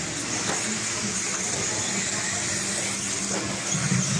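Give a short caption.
Battery-electric RC stadium trucks racing on an indoor dirt track: a high, thin motor whine that rises and falls over a steady hiss of the hall.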